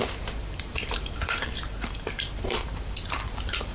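Close-up crunching and cracking of hard caramelised sugar from tanghulu strawberries and spun-sugar strands being bitten and chewed: a string of sharp, separate cracks, two of them louder than the rest.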